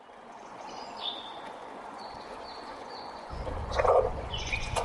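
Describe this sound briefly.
Outdoor ambience with small birds calling in short, high chirps.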